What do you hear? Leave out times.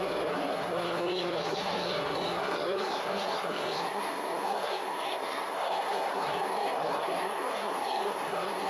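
Outdoor garden ambience: small birds chirping on and off over a steady hiss.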